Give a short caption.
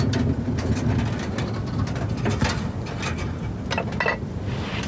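Small wood-burning tent stove with a fire going.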